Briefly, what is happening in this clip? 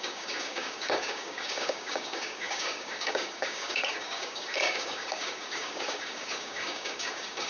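Small steel watchmaker's tools clicking and tapping against a disassembled Poljot Signal watch movement in its holder, in irregular sharp clicks.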